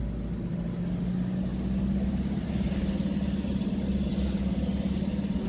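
Engine of the vehicle being ridden in, running with a steady low hum while driving along; it grows louder about one and a half seconds in.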